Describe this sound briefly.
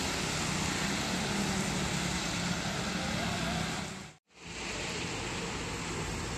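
Traffic on a rain-soaked road in steady rain: a bus engine running as it pulls away, with the hiss of rain and wet tyres.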